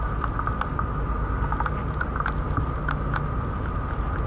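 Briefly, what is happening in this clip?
Newborn Maltese puppies crawling on a vinyl mat: irregular small clicks and scratches of their paws and claws, over a faint steady hum.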